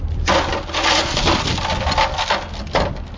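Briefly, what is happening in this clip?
Small construction machine running with a steady low hum under repeated clanking, rattling and scraping of metal and stone.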